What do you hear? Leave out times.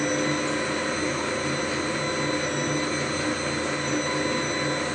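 Kenwood Cooking Chef Gourmet kitchen machine running at speed 1 while warming its bowl of milk mixture to 37 °C: a steady whine of several pitches that holds level throughout.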